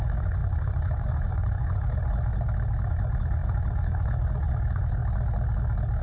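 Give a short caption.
Cold start of a 5.7-litre V8 through a 3-inch Carven TR-series performance muffler, heard at the tailpipe.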